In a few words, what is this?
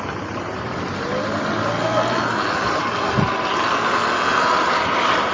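electric dirt bike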